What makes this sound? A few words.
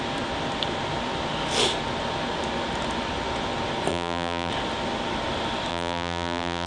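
fan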